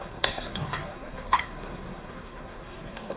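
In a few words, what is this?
ladle and pot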